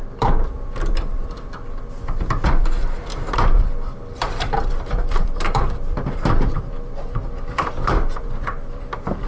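Irregular clicks, taps and knocks of a hard drive and metal parts being handled and fitted against the CPU inside an open steel desktop PC case.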